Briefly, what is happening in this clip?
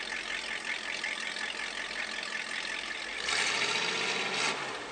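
Rebuilt 1957 Cadillac 365 V-8 running on an engine run-in stand during its break-in, held at a fast idle.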